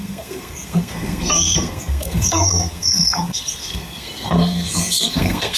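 Small cage finches giving short, high chirps, scattered through and bunching up near the end, over a faint low rumble.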